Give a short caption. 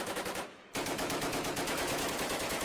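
Belt-fed machine gun firing in bursts of rapid shots, about six in all.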